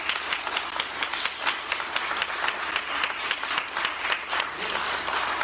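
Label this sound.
applause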